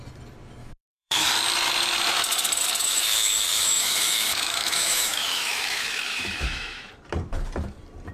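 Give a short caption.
A high-speed handheld power tool running with a steady high whine in two long stretches.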